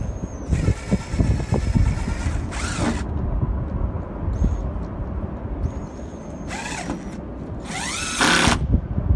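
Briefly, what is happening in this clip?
A cordless impact driver driving screws into wooden boards on a post, in repeated bursts, its motor whining as it spins up.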